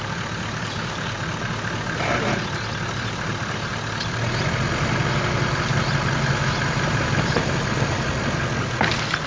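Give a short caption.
Off-road 4WD engines running at crawling speed.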